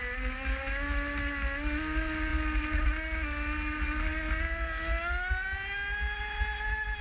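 Traxxas Spartan RC speedboat's brushless motor on 6S whining at speed, over a low rumble of hull and spray. The whine dips briefly about half a second in, then climbs steadily near the end as the boat speeds up.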